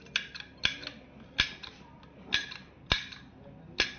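Hard disk drive's head actuator arm swung back and forth by hand over the open platter, giving a sharp metallic click at each swing: about six clicks, irregularly spaced.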